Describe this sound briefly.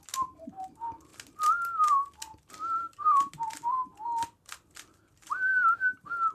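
A man whistling a wandering tune in short phrases while the layers of a Rubik's Cube click in quick runs as he turns them.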